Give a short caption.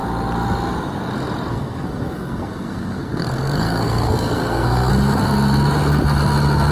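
Kubota farm tractor's diesel engine working under load as it drags a rotary tiller through flooded paddy mud.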